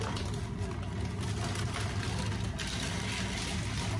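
Thin plastic storage bag rustling and crinkling as it is pulled out and spread open, loudest in the second half, over a steady low hum.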